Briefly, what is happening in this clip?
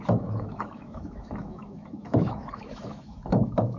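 Kayak paddle strokes.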